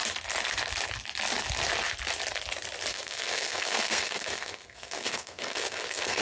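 Crinkly gold metallic wrapper being crumpled and torn open by hand: a continuous crackling rustle, loudest about four seconds in and dying away near the end.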